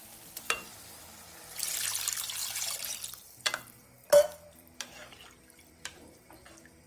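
Water poured into a hot pan of sautéed greens and vegetables: a splashing hiss lasting about a second and a half, followed by a loud knock and lighter clicks of a spatula against the pan.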